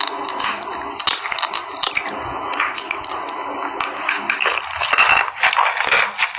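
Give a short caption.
Close-miked ASMR sounds.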